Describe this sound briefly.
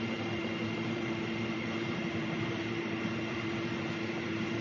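Animal feed extrusion line machinery running: a steady mechanical hum with one strong constant tone.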